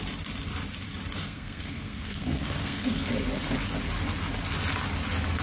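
Grated potato and egg patties sizzling in shallow oil on a flat pan, a steady frying hiss with scattered small crackles.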